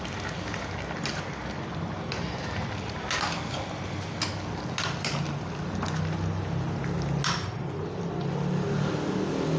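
A metal spoon stirring spinach, mutton and spices in an aluminium pressure cooker, with sharp clinks and scrapes against the pot's side, several in the first half. In the second half a steady hum and hiss rise and become the loudest sound.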